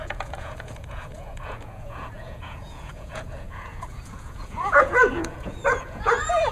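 German Shepherd gripping a bite sleeve, giving a run of high-pitched whines and yelps that bend up and down in pitch, starting about four and a half seconds in, the loudest just after they begin.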